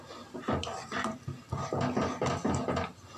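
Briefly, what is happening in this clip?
Wooden spatula stirring thick chicken gravy in a non-stick frying pan: irregular scraping and wet squelching strokes against the pan, with occasional knocks on the pan.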